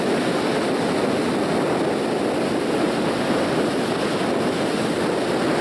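Sea surf breaking and washing onto the beach, a steady loud rush of water without a break.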